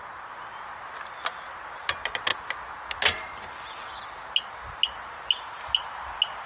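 Husqvarna Automower keypad buttons clicking, then the keypad hatch shutting with one loud knock, followed by five short high beeps, about two a second, from the mower's audible anti-theft alarm.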